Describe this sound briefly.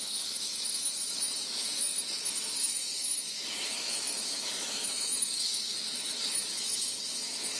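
Medical helicopter's turbine engine running steadily on the ground, with a constant high whine over the rush of the engine and rotor.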